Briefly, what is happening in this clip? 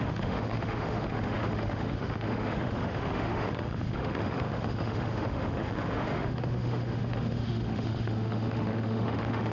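DJI Phantom quadcopter's electric motors and propellers running in flight, picked up by the GoPro mounted on the drone: a steady low hum under a rushing noise of prop wash and wind on the microphone.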